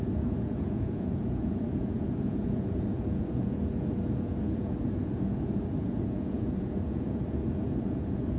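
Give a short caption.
Cabin noise inside a Sydney Trains Waratah electric train on the move: a steady low rumble of wheels on track with a constant hum.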